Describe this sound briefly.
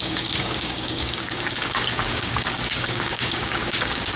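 Egg rolls deep-frying in hot grease: a steady sizzle dotted with frequent sharp crackles and pops.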